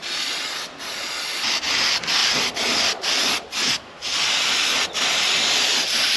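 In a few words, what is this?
spray paint can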